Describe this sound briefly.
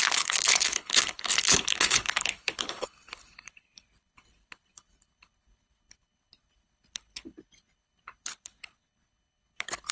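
Crinkling and crackling of plastic piping bags filled with soft clay, handled, cut with scissors and squeezed by hand, with the clay squishing and tearing as it is pulled. The sounds come in irregular bursts.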